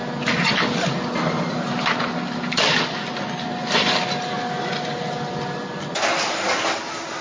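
A sailboat's mast striking the underside of a bridge: a few sharp knocks and cracks, the loudest nearly three seconds in. They come over a steady hum, with a brief rush of noise about six seconds in.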